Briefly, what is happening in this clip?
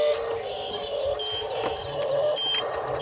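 Small electric gear motors of a radio-controlled toy excavator whining as its boom and arm move.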